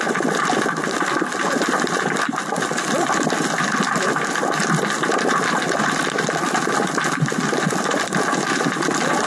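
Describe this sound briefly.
Underwater ambience of small rocks rolling and knocking across the sea floor as the current and tide move them.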